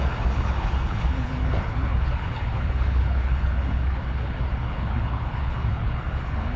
an excavator demolishing an old building, knocking over the walls with its bucket and crushing the rubble with its tracks.